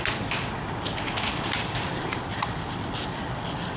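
Airsoft guns firing scattered single shots: a few short, sharp cracks at irregular intervals, the loudest about one and a half seconds in, over a low steady rustle.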